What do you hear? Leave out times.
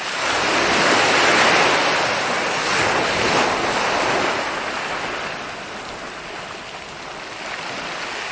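Ocean waves breaking on a beach.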